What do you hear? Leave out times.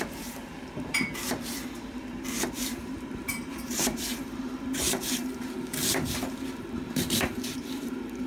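Kitchen knife slicing an onion into half-rings on a wooden cutting board.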